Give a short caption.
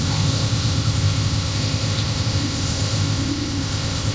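Diesel engine of a Caterpillar mini excavator running steadily as it digs and swings a bucket of soil over to a dump truck, with the truck's engine idling alongside.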